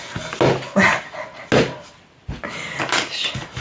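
A woman laughing in three short, sharp bursts in the first two seconds, then a brief lull followed by softer, uneven sounds of her moving about.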